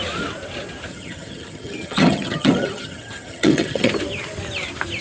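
Birds chirping and calling in short repeated notes, with three sharp knocks about two, two and a half, and three and a half seconds in.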